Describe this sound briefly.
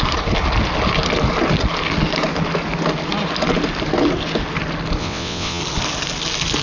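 Mountain bike rolling fast over gravel and broken tarmac: tyres crunching and the bike rattling with many small clicks, under wind rushing over the microphone.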